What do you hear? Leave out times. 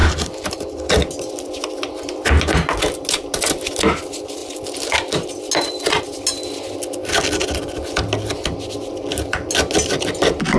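Hand scraper working at rust on a car body.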